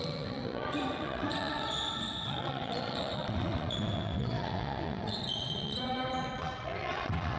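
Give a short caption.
Basketball bouncing repeatedly on a hardwood court during play, with short high sneaker squeaks and players calling out, in a large gym.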